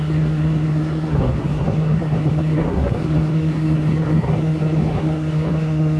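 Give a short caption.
Suzuki DT30 two-stroke three-cylinder outboard motor running steadily at speed, driving an inflatable boat.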